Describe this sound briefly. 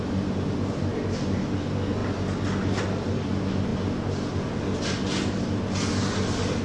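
Steady mechanical rumble with a low hum, like machinery running.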